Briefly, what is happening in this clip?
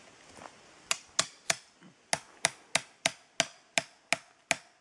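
Hammer striking a chisel to cut a chaga conk off a birch trunk.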